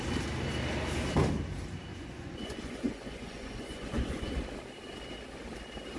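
Cardboard boxes being loaded into the cargo bed of a Mitsubishi L300 van: one sharp thump about one and a half seconds in as a box is set down, then a few lighter knocks and scuffs over a steady low rumble.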